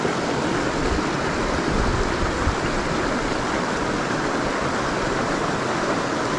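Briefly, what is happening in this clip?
River water rushing steadily, an even wash of flowing water.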